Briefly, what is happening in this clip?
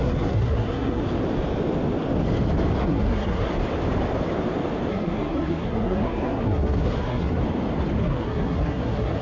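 Wind buffeting the microphone over ocean surf washing against shoreline rocks, a steady rushing noise with no break.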